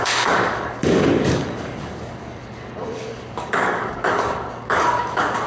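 Table tennis rally: the celluloid ball clicking back and forth off paddles and table, with one louder, deeper knock about a second in. After a short lull a new exchange starts with a steady run of clicks.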